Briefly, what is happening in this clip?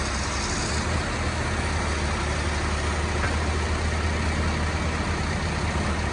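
Caterpillar 325C excavator's diesel engine running steadily with a low drone while the machine swings its house and boom around.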